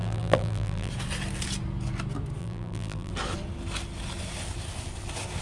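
Cardboard box flaps and styrofoam packing being handled while a box is unpacked: scattered rustling and scraping, with one sharp click about half a second in.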